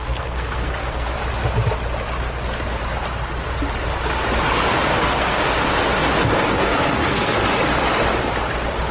頭城鎮龜山里, Yilan County - Rocks and waves
Sitting on the rocks, Rocks and waves, Sound of the waves, Very hot weather, There are boats on the distant sea
Zoom H6+ Rode NT4
29 July 2014, ~16:00